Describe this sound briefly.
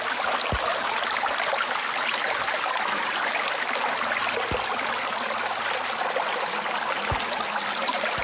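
Shallow forest stream flowing over rocks: a steady babbling and trickling rush of water.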